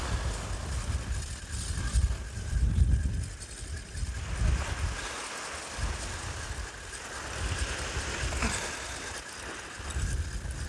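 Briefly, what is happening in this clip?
Wind buffeting the microphone in uneven gusts of low rumble, over a steady hiss of the sea.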